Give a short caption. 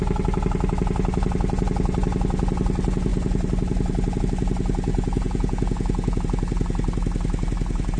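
Homemade tin-can hot air engine running, its piston rod vibrating rapidly in a fast, even buzzing rattle.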